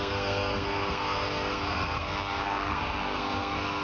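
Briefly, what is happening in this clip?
Paramotor engine and propeller of a powered paraglider in flight, a steady drone.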